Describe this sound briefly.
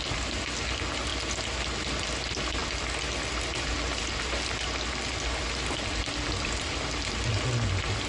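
Raw-cut potato sticks frying in oil in a frying pan: a steady sizzle dotted with many small pops and crackles.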